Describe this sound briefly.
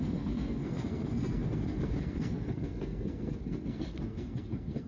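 R46 New York City Subway train passing close and pulling into the station: a loud rumble with wheels clattering over rail joints.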